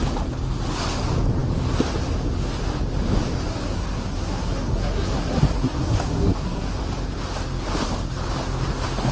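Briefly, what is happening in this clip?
Orkney Fastliner motorboat under way: a steady engine drone under the rush and splash of bow water along the hull, with wind buffeting the microphone in frequent short gusts.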